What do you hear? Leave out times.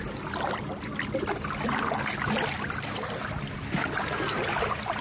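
Lake water lapping and splashing around a stand-up paddleboard.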